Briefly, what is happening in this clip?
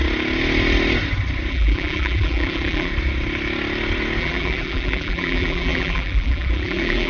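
Dirt bike engine running as it is ridden along a rough trail.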